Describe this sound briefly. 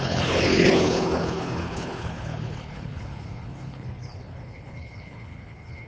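Street background noise with a motor vehicle passing close by.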